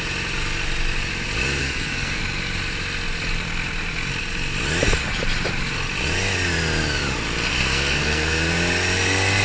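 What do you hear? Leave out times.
Yamaha R6 inline-four engine pulling at low speed while filtering through traffic.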